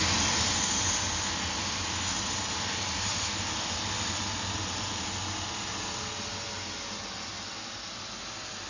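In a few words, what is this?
finishing machine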